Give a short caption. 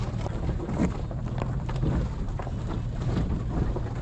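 Pickup truck engine running low and steady as the truck crawls along a rocky dirt trail, with irregular crackles and knocks over it and wind buffeting the microphone mounted on the truck's side.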